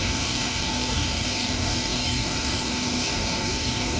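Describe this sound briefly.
Laser marking machine running steadily while it frosts a glass mirror: a constant hiss with a faint steady hum underneath.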